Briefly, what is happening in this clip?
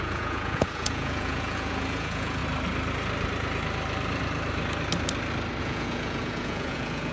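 A motor vehicle engine idling steadily, with a few sharp clicks over it.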